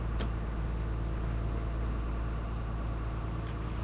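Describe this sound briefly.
Passenger boat's engine running steadily under way, a low, even drone heard from on board.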